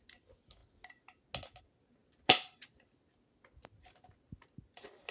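Scattered small clicks and knocks from a plastic Dirt Devil Swiftstick stick vacuum being handled, the loudest knock about two and a half seconds in, against near silence.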